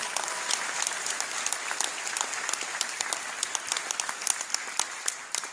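Audience applauding: a dense clatter of many hands clapping that slowly thins out and grows quieter, ending in scattered single claps.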